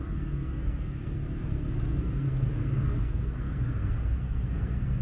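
City street ambience: a steady low traffic rumble from passing vehicles.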